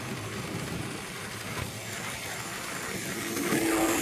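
N scale model train running on its track, the locomotive's small electric motor whirring and the wheels rolling on the rails. It gets louder near the end as the train passes close by.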